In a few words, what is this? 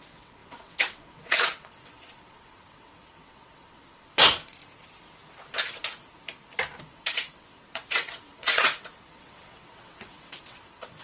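air rifle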